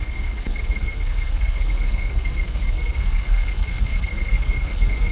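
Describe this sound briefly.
Wind rumbling on an outdoor nest-camera microphone, with a steady high-pitched whine over it.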